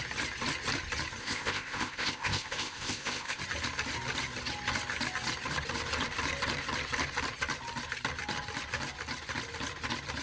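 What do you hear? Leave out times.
Wire balloon whisk beating egg yolks by hand in a mixing bowl: a fast, steady clatter of the wires against the sides of the bowl.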